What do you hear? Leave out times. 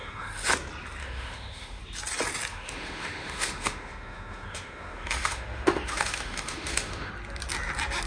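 Rubbing and scraping of hands working spice masala into raw chicken pieces, with scattered small clicks and knocks.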